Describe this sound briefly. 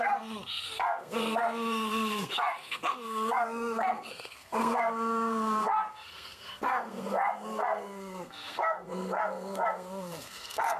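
A dog barking and whining over and over.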